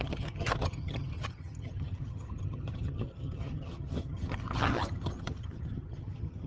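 Hand rubbing and scraping against a phone's microphone while the phone is handled, with two louder rasping scrapes, about half a second in and about four and a half seconds in, over a low rumble.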